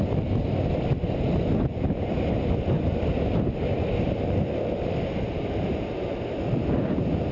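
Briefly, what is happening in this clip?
Loud, steady wind rush buffeting the microphone of a camera moving at downhill longboarding speed, with a low road rumble underneath.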